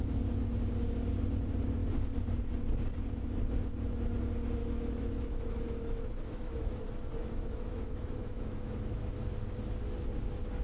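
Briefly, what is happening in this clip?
Rail replacement bus under way, heard on board.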